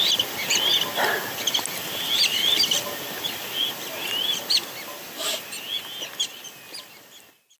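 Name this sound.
bird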